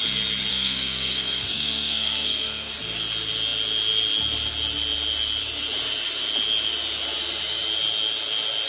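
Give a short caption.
Cordless angle grinder running with a steady high whine while a cordless drill spins a screw against the disc, grinding the screw's tip to a point with a gritty hiss.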